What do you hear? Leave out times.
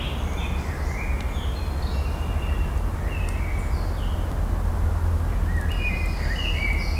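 Small birds chirping and singing in many short, quick phrases over a steady low rumble.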